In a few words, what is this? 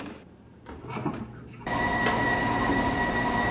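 washing machine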